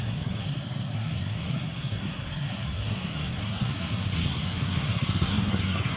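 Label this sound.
ambient noise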